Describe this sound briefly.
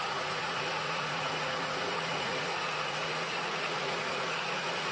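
Black+Decker corded jigsaw running steadily, its blade cutting through a thin plywood sheet without pause.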